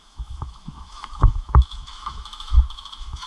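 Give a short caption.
A few dull, irregular thumps and knocks.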